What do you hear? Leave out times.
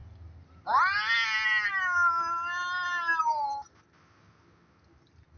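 Cats yowling as in a cat fight.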